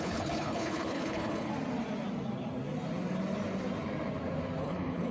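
Super Formula single-seater's turbocharged four-cylinder engine pulling away from its pit box after a pit stop and running down the pit lane with a steady engine note.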